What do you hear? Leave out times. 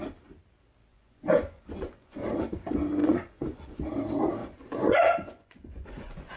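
Australian cattle dog barking at its own reflection in a mirror: a string of sharp barks.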